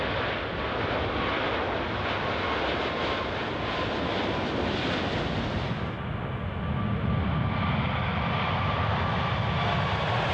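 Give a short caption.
Boeing 777-300ER's GE90-115B turbofan engines at takeoff thrust: a loud, steady jet rumble with a whine that slowly falls in pitch as the aircraft passes and climbs away.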